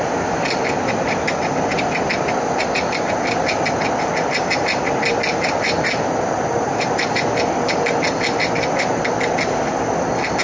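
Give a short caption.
Gray squirrel gnawing on food held in its paws: runs of rapid, sharp, crunchy clicks that come and go in bursts, over a steady background hiss.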